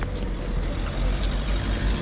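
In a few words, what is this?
vehicle engine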